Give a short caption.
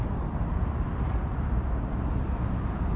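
Steady city-street traffic noise: a continuous rumble of passing road vehicles.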